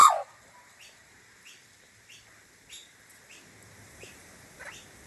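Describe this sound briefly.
Birds calling.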